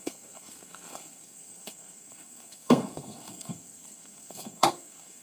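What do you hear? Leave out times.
Oil palm fruit bunches thudding into a pickup truck's bed as they are loaded by hand: about four heavy thuds.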